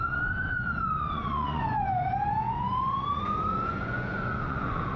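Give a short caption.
Emergency vehicle siren wailing.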